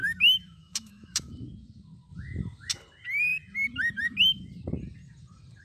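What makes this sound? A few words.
shama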